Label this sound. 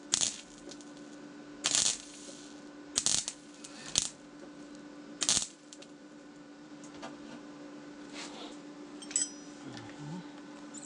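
metal clinks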